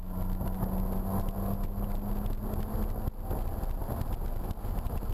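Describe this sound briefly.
BMW E46 M3's straight-six engine running hard on track, heard from inside the cabin over steady road and wind noise; its note shifts in pitch several times as the car accelerates and slows.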